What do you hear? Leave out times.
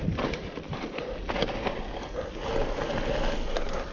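Mountain bike riding down a dirt trail: wind buffeting the action camera's microphone, tyres rolling over dirt and gravel, and the bike clattering and knocking over bumps.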